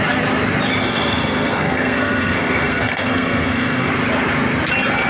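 Steady mechanical drone with an even low hum from running machinery, with one sharp click about two and a half seconds in.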